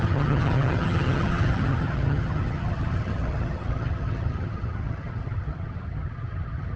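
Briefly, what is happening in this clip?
Road traffic on a city avenue.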